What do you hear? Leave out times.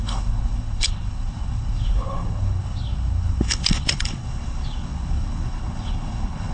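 Outdoor low rumble of wind on the microphone, broken by scattered sharp clicks.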